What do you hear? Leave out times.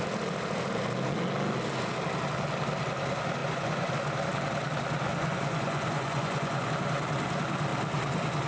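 Freshly built 363 Ford stroker small-block V8 (Dart block, forged internals, roller cam) running on an engine test stand. It idles steadily.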